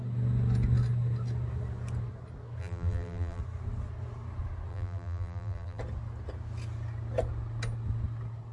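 A steady engine-like drone that stops near the end, with a few light metallic clicks and taps from hands and tools working on the diesel engine's injection pump fittings.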